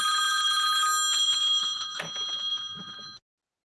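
A ringing tone made of several steady high pitches, like a bell or phone ring, coming through an open microphone on a video call; it holds, then fades and cuts off suddenly shortly before the end, with a single click partway through.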